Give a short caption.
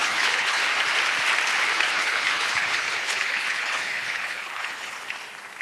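Large audience in an auditorium applauding.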